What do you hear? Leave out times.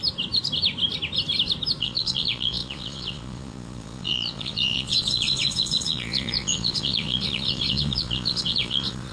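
Male house finch singing to attract females.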